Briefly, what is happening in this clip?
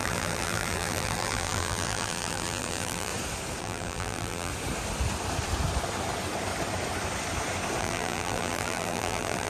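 Water from a garden fountain splashing and trickling steadily into a pond.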